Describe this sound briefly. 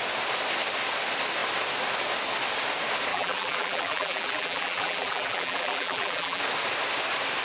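Artificial waterfall: a single stream of water falling from a stone spout and splashing into a shallow pool, a steady, even hiss of falling water that does not change.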